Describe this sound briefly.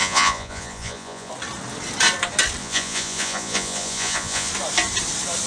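Sauced meat sizzling on a hot flat-top griddle while two metal scrapers chop and scrape it against the plate.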